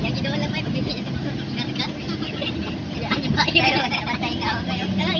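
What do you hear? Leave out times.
Voices talking inside a moving car, over the steady hum of the engine and road noise in the cabin.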